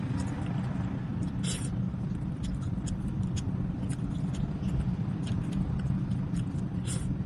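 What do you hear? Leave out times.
Eating sounds at a table: a spoon clinking on a ceramic plate and a mug set down now and then, as a few sharp clicks over a steady low hum.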